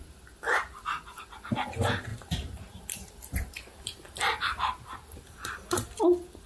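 Fork tapping and scraping on a plate, with small eating and mouth noises, a few brief whine-like vocal sounds a little after five and a half seconds in, and a loud knock about six and a half seconds in.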